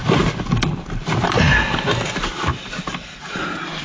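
Irregular clicks, knocks and scraping of a plastic seat-rail trim cover and the metal seat runner being handled and pried at, with a louder scrape about one and a half seconds in and quieter handling near the end.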